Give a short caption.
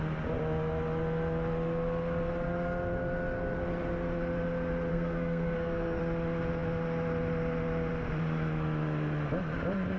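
Suzuki GSX-R sportbike's inline-four engine at highway speed.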